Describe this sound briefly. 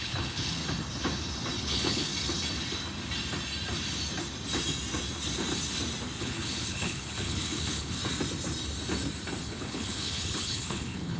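Freight train of coal gondola cars rolling past: a steady rumble of steel wheels on the rails, with many clicks and clunks as the wheels cross rail joints and a high-pitched edge from the wheels on the rail.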